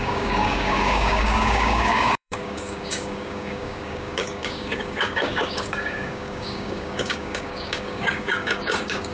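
A small screwdriver clicking and scraping against the metal parts of an opened iPad Pro: a string of light, sharp clicks over several seconds, with a steady low hum underneath. Before the clicks, a low rumble cuts off suddenly about two seconds in.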